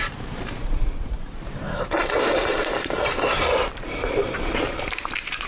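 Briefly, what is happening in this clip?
Close-miked shells of red shrimp cracking and crackling as they are pulled apart and peeled by hand, mixed with biting and wet chewing. There is a steady run of small sharp crackles and clicks, with busier patches a few times.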